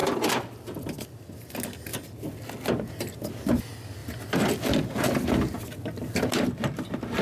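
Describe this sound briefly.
Irregular plastic and metal clicking, knocking and rattling as a sliding-door inner panel with its cables and brackets is handled and pushed into place against the door frame.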